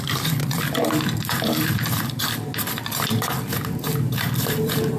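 A metal spoon scraping and clinking irregularly against a ceramic bowl as it stirs roasted peanuts into a dry spice mix, over a steady low hum.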